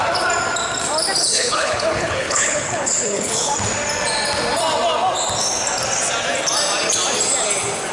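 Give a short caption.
Indoor basketball game echoing in a large sports hall: the ball bouncing on the hardwood court and players calling out to each other throughout, with a few brief high squeaks.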